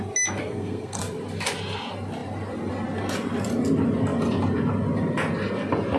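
Scattered sharp plastic clicks and knocks from the projector's housing and the ballast board being handled, over a steady low hum; a low rumble grows louder about halfway through.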